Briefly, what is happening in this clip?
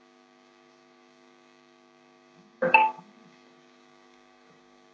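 Steady electrical mains hum made of several level tones.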